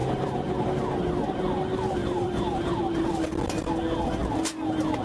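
Police siren from the pursuing patrol car, heard from inside the car. It is yelping in quick falling sweeps, about four a second, over a steady lower tone that slowly drops in pitch.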